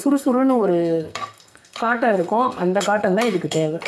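Speech over a slotted steel ladle clinking and scraping in an aluminium pressure cooker as whole spices are stirred in hot ghee.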